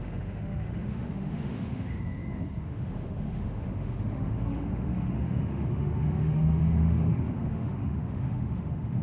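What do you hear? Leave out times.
Iveco Daily minibus heard from inside the passenger cabin while under way: a steady engine and road rumble.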